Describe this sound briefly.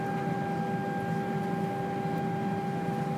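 Steady background hum inside a Boeing 787 cabin: a constant low rumble and air hiss with several steady tones held over it, no change throughout.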